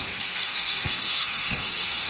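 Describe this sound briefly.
LGK-300IGBT air plasma torch cutting through a thick steel pipe: a loud, steady, high-pitched hiss of the arc and cutting air that stays even without a break.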